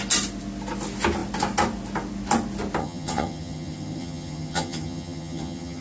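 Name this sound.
computer case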